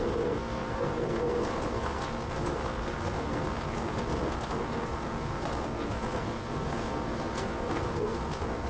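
Light, scattered clicks and ticks of hand soldering: a soldering iron tip and solder wire working against a small metal connector fitting on a circuit board, over a steady electrical hum.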